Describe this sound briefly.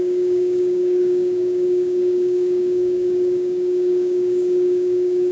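A steady hum on one constant tone.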